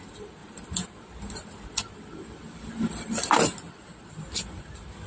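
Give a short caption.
Small metal hand tools clinking and rattling as they are rummaged through in a drawer and a plastic bag: scattered light clicks.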